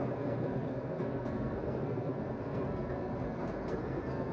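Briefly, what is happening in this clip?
ČKD class 742 diesel-electric locomotive heard from inside its cab while under way with a freight train: the six-cylinder diesel engine runs steadily under the rumble of wheels on rails.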